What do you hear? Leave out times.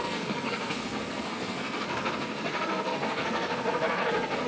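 The steam train hauled by the three-cylinder 141 TD 740 locomotive draws away up the grade as a steady rush of exhaust and running noise. It fades slowly as the train recedes.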